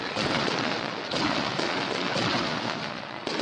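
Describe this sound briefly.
A starmine fireworks barrage: aerial shells launching and bursting in quick succession.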